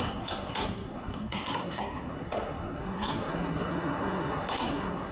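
Repeated metal clinks and knocks as the steel clamp rings and fittings of a polyethylene pipe butt fusion welding machine are handled and fitted. A longer stretch of scraping noise comes a little past halfway.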